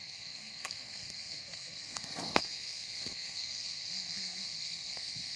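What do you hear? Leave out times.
A steady, high-pitched chorus of insects, unbroken throughout.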